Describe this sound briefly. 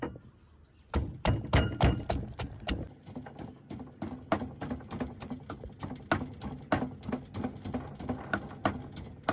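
Wooden pestle pounding in a wooden mortar.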